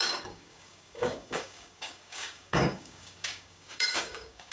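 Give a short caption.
Steel parts and tools of a homemade press being handled and fitted: scattered metal clinks, knocks and clanks.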